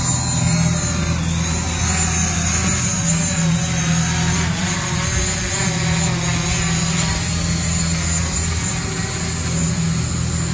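Small folding quadcopter drone's propellers buzzing steadily as it takes off and climbs, the pitch wavering slightly as the rotor speed changes.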